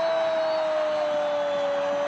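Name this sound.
commentator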